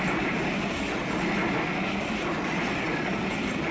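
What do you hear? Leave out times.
Passenger coaches of a Bangladesh Railway train rolling past close by: steel wheels running over the rails, a loud steady noise without a break.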